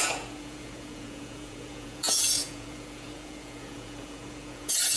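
Steel spoon clinking and scraping against a stainless-steel puttu tube and bowl while rice flour is spooned in: a short clink, then two brief scrapes a couple of seconds apart, over a faint steady hum.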